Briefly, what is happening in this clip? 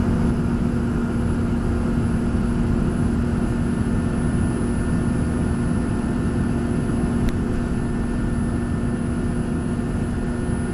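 Steady driving noise heard from inside a moving vehicle cruising on a highway: a constant low rumble of engine and tyres with an even drone.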